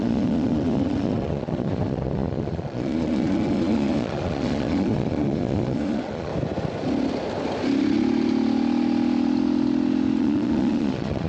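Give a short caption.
KTM 640 Adventure's single-cylinder four-stroke engine pulling hard at speed on a dirt road, its revs rising and falling again and again with throttle and gear changes, over a rush of wind and tyre noise.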